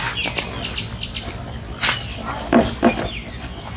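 Birds chirping, with a sharp click about two seconds in and two loud, short sounds close together a little later.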